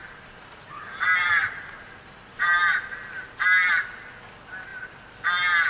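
Crow cawing: four caws spaced a second or so apart.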